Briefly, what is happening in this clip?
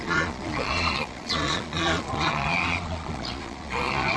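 Egyptian geese and ducks calling: repeated honks, some in quick runs, with short gaps between.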